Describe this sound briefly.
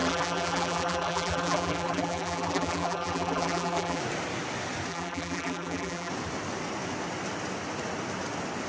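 Heavy rain falling in a steady downpour, a dense hiss of water.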